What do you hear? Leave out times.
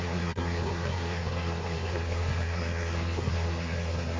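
Piper light aircraft's piston engine and propeller idling steadily, heard from inside the cabin as a loud, even low drone.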